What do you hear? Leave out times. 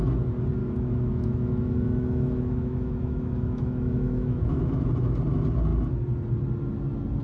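Car driving at a cruise: the engine runs steadily over a heavy low road rumble, its pitch drifting slightly.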